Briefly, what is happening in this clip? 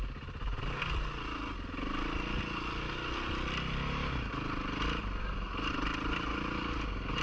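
Dirt bike engine revving up and down as the bike rides a rough trail, with wind rumble on the microphone. There are occasional knocks and rattles as the bike goes over bumps and ruts.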